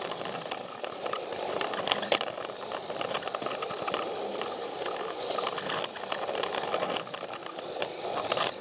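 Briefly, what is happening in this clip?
Plarail battery-powered toy train running on blue plastic track, heard from on board: a steady motor whir and wheel rattle with many fine clicks as the wheels pass over the track joints.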